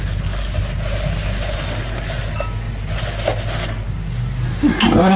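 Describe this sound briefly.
Paper towel burning in a small metal bin, lit with a disposable lighter: faint rustling and crackle over a low steady room hum.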